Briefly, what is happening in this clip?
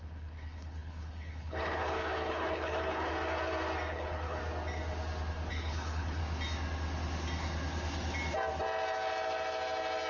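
Approaching CSX freight train led by EMD GP40-2 diesel locomotives, engines running, sounds its horn in two long blasts.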